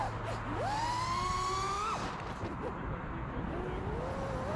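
FPV racing drone's brushless motors and propellers whining. The whine jumps up in pitch about a second in as the throttle is punched, keeps rising for a second or so, then cuts off as the throttle is chopped. A lower, wavering whine returns near the end.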